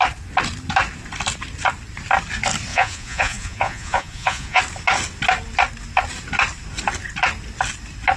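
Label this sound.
water buffalo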